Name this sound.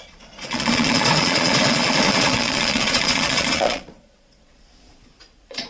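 sewing machine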